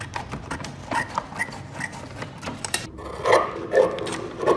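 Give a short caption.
Restored antique scissors cutting sheets of paper.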